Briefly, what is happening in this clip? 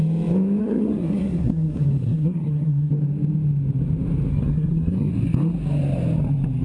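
Open kart's engine running steadily at low revs.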